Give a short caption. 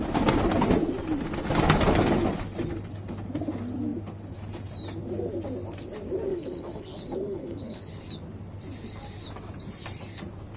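Domestic pigeons cooing continually as they feed, with short high chirps repeating in the background.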